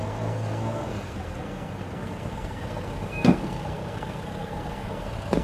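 A stopped military truck's engine idling steadily, with one sharp click about three and a half seconds in and a lighter knock near the end.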